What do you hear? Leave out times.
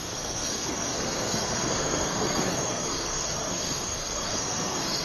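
Crickets chirping steadily over ocean surf washing onto a sandy beach, the surf swelling and easing slowly.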